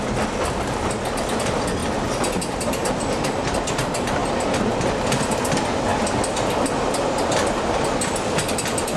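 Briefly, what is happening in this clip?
Peter Witt streetcar running along the track, heard from the operator's cab.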